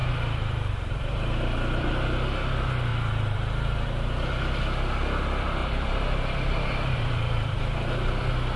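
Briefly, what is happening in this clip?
Honda ADV160 scooter's single-cylinder engine running at riding speed, its pitch rising and falling slightly, with a steady rush of wind and road noise.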